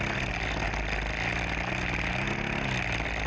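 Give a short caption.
DLE-20 single-cylinder two-stroke gasoline engine of an RC model plane running, heard from a camera on board. Its pitch rises and falls several times under a steady rush of propeller and wind noise.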